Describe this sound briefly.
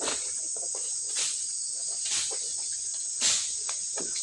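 Steady high chirring of an insect chorus.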